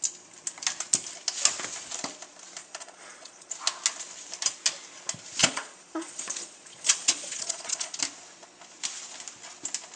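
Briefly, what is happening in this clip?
Hyacinth macaw bathing under a running kitchen faucet in a stainless steel sink: a steady trickle of water with irregular splashes and sharp clicks throughout.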